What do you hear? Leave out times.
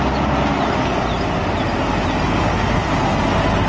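Heavy diesel cargo truck engine running steadily as the truck moves slowly forward, a loud low engine sound.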